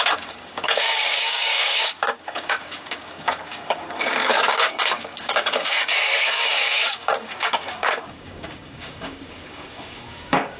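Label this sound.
drill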